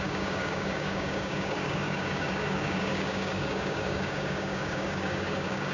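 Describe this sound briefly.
Newly installed Onga spa bath pump, a quarter-horsepower 2800 RPM electric motor, running with a steady hum.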